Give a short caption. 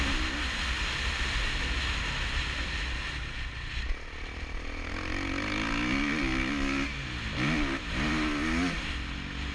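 Kawasaki KX450F four-stroke single-cylinder motocross engine revving hard, its pitch climbing and dropping again and again as the rider opens the throttle, shifts and backs off into corners. Heavy wind buffeting on the helmet-mounted microphone.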